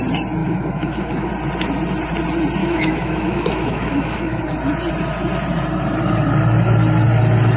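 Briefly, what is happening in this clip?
John Deere compact excavator's diesel engine running steadily as it digs and shifts dirt.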